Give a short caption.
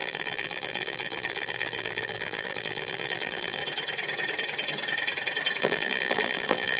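Small brass-coloured hot-air Stirling engine running on a lamp flame, its pistons and flywheel giving a fast, steady mechanical clatter.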